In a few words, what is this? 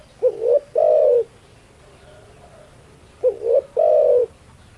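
spotted dove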